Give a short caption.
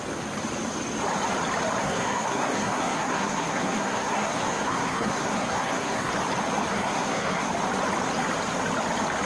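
Shallow rocky stream running over stones, a steady rush of water.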